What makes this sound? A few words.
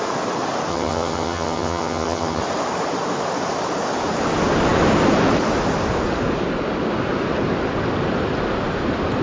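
stream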